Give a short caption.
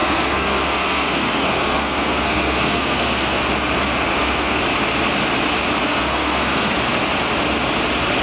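Airbus A380's four turbofan engines running at taxi power as the airliner rolls slowly past: a loud, even jet rush with a faint high whine over it.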